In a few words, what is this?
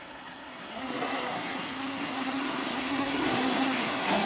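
fire truck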